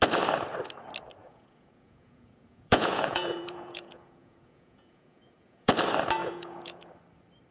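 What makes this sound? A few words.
revolver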